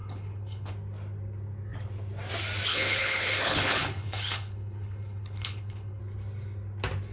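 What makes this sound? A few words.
cordless drill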